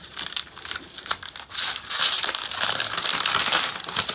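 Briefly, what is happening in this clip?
Brown kraft packing paper crinkling as hands unwrap an item from it.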